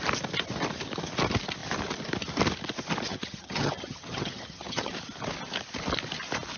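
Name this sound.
footsteps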